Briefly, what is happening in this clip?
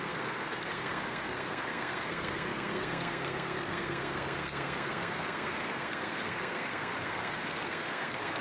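Steady rain falling on leaves and bare wet ground, an even hiss that doesn't let up.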